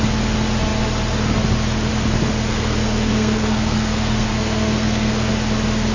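Steady electrical hum and hiss of an old recording's background noise, with a brief faint knock about half a second in.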